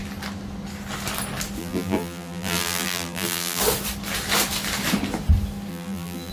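Thin plastic bag rustling and crinkling as it is pulled off a hard-shell carrying case, then a single thump as the case is set down on the tile floor.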